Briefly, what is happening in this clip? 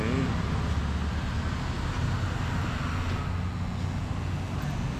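Steady low hum of outdoor road traffic, with faint voices in the background.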